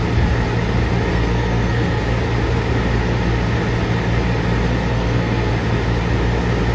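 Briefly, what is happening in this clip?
Steady low mechanical hum with a constant hiss, unchanging throughout, like a household appliance or fan running.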